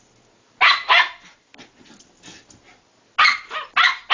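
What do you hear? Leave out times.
Shiba Inus barking and yipping in play, in rapid clusters of short high-pitched barks.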